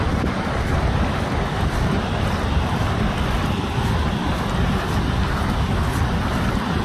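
Wind buffeting the microphone in a steady, uneven rumble, over the constant rush of surf breaking on the beach.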